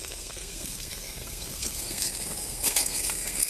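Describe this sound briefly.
Malpua batter deep-frying in hot refined oil in a steel kadai.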